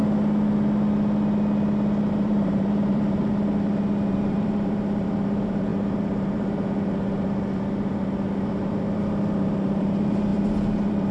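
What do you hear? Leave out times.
Mercedes-Benz O 530 G Citaro articulated bus's six-cylinder diesel engine running steadily under way, a constant drone.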